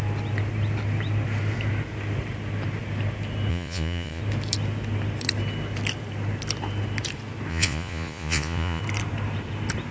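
A person chewing a soft raspberry-jam-topped cookie, with small wet mouth clicks, over a steady low hum.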